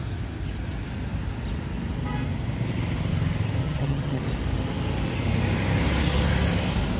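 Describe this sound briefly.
Road traffic.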